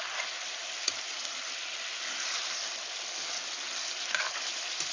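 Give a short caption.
Chunks of buffalo meat frying with a steady sizzle in a metal karahi over a wood fire while a ladle stirs them, with about a dozen scattered sharp clicks.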